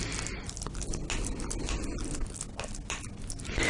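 Metal spoon stirring a thick cream in a glass bowl: faint, uneven scraping with scattered light clicks of the spoon against the glass.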